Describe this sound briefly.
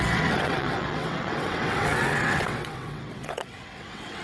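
Off-road 4x4's engine revving hard under load in two long pushes with a dip between them.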